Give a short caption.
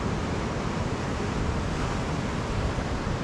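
Ocean surf breaking and washing over jetty rocks.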